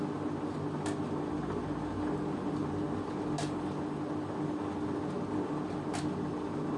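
LG washing machine running a 90 °C cotton programme: a steady hum, with a sharp click about every two and a half seconds, three times.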